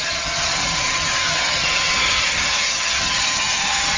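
Electric sheep-shearing handpiece running steadily as it clips through a ewe's fleece, with a constant whine.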